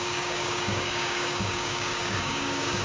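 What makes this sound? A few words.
vacuum cleaner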